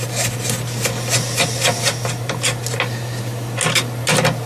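Screwdriver backing a screw out of a VCR's tape-mechanism chassis: a run of small faint clicks and ticks, with two sharper clicks near the end.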